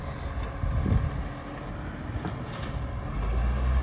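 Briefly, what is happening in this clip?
Garbage truck engine running steadily at a distance while the truck works its collection run.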